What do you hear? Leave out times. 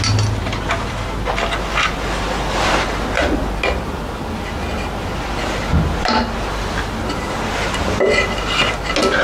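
Spanner and metal engine parts clinking and tapping on the valve gear of a Lister LR1 diesel as the rocker-arm adjuster locknuts are worked: irregular sharp metallic clicks, some in quick clusters.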